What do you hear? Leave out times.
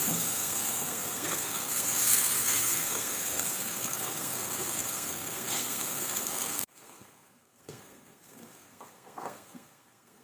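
Sliced common puffball mushrooms sizzling as they fry in melted butter in a frying pan.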